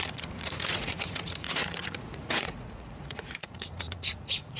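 Irregular crinkling and rustling, dense for the first couple of seconds and then sparser and quieter.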